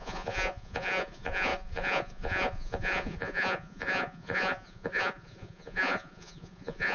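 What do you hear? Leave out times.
Kitchen knife slicing bell peppers into strips on a wooden cutting board.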